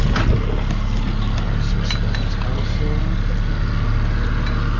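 Boat's outboard motor running steadily at trolling speed, with a couple of knocks about half a second in.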